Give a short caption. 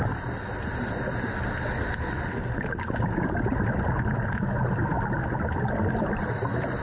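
Scuba diving underwater.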